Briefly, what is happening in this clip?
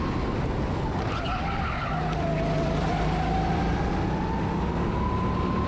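Go-kart engine running hard on a lap, heard from on board.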